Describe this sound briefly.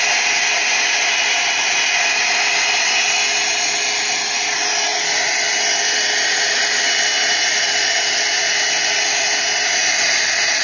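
Electric hair dryer running steadily on high.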